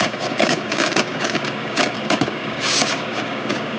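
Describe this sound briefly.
Plastic VHS cassettes and cases being handled.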